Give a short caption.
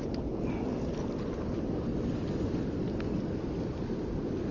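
Fast-flowing, churning water rushing past a concrete bank: a steady roar.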